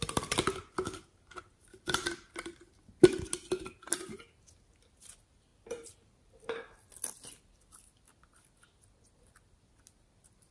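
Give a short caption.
Clear slime squelching, with sticky pops and crackles, as it is squeezed out of a plastic tube and handled.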